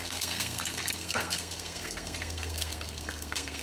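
An egg frying in hot oil in a frying pan, sizzling with scattered sharp crackles and pops of spattering oil, over a steady low hum.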